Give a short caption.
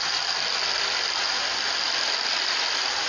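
Corded handheld electric power tool running against a large timber beam, a steady high whine over a hiss that holds level throughout.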